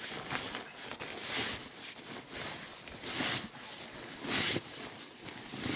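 Nylon sleeping bag rustling in a series of short swishes, roughly one a second, as it is handled and spread out on a sleeping pad.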